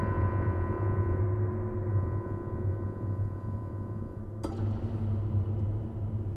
Havnevej, Struer, Danmark - Using an old empty oil tank as an instrument to create sounds
Using an empty oil tank as an instrument to create sounds. Throwing metal parts into the tank, knocking on sides etc. The tanks/silos are situated at the old industrial part of Struer harbor. Sound recorded with Zoom H5 recorder.